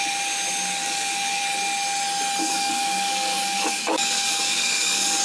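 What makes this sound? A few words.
electric motor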